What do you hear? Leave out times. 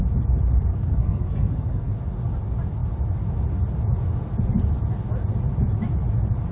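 ITX-Saemaeul electric multiple-unit train running at speed, heard from inside the passenger car as a steady low rumble.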